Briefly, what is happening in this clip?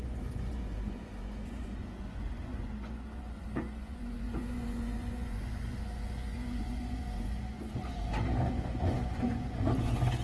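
Diesel engines of heavy farm and earthmoving machinery running steadily.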